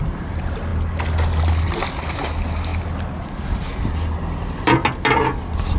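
Low, steady rumble of wind and boat noise on a chest-worn microphone while fishing rods are handled, with a brief cluster of sharp sounds about five seconds in.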